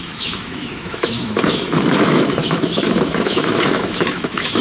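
Irish Setter puppies scrambling over and tugging at fabric dog beds: rustling fabric and scrabbling paws with sharp clicks and knocks, busier from about two seconds in.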